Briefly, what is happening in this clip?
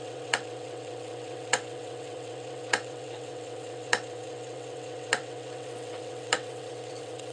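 5¼-inch floppy disk drive formatting a disk.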